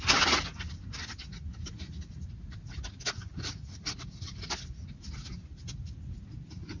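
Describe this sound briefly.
Plastic pesticide bottles, sachets and packets being handled: faint scattered clicks and rustles.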